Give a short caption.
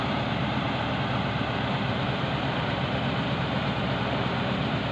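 Massey Ferguson 385 tractor's four-cylinder diesel engine running steadily under load, powering a PTO-driven wheat-straw thresher whose machinery runs with it.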